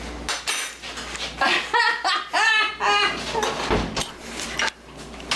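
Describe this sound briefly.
Forks and spoons clinking and scraping against plates and a glass baking dish while lasagna is served, a run of short clicks and knocks.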